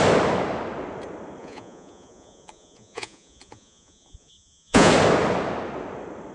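Two shots from a 6.5 Creedmoor Aero Precision Solus bolt-action rifle fired without a suppressor, about five seconds apart, each echoing and dying away over a couple of seconds. A few faint clicks fall between the shots.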